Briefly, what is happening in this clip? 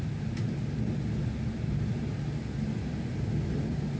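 Steady rain with low rumbling thunder.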